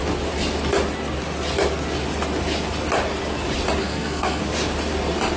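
A metal spoon stirring instant noodles in a stainless steel pot of simmering broth, clinking against the pot about six times at uneven intervals, over a steady low hum.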